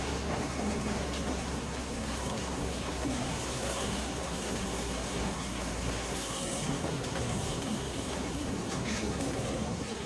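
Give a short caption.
Steady running noise of a narrow-gauge passenger train heard from on board: a low engine drone under the rumble and clatter of the carriage on the rails.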